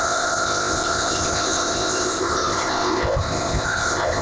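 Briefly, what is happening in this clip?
Ego 56-volt brushless cordless chainsaw running with a steady electric whine as it cuts into a log.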